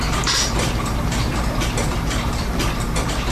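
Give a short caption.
A clock ticking steadily and quietly, with occasional sharper clicks and small metallic knocks as brass gears and arbors are handled and lifted out of a wooden-plated clock movement.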